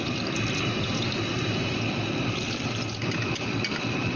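Battered banana fritter deep-frying in a wok of hot oil, the oil sizzling steadily.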